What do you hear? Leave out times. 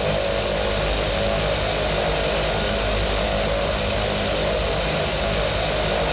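Cessna 208B Caravan's Pratt & Whitney PT6A turboprop running steadily at low power, heard from the cockpit.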